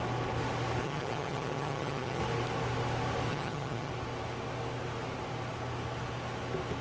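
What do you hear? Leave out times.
Wire storage baskets being lifted out of a fridge/freezer's compartments, clinking and knocking against the cabinet several times.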